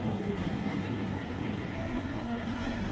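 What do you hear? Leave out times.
Norfolk Southern diesel freight locomotives, a GE Dash 9-44CW among them, rumble past under power.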